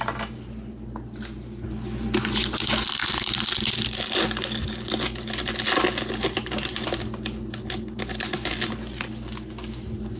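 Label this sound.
card pack wrapper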